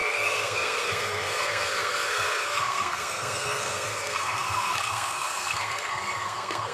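Huina RC dump truck's small electric drive motor and gearbox whining as the loaded truck drives over dirt, the pitch wavering up and down with the throttle.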